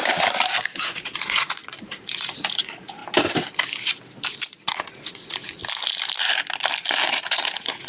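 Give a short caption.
Hands tearing open and crinkling packaging: foil baseball-card pack wrappers and cardboard box packaging, in irregular bursts of rustling and ripping.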